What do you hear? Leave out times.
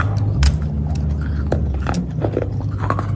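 Close-up biting and chewing of chunks of chalk: many sharp, irregular crunches as pieces break off and are ground between the teeth, sped up, over a low steady hum.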